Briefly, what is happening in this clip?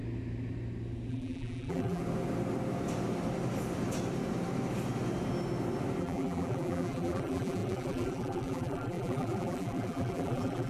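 Mazak multi-tasking CNC machine cutting metal: a steady spindle and machining hum with fixed low tones. A faint high whine runs through the first part.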